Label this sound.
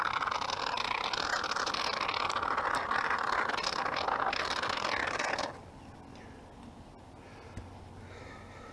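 spray foam can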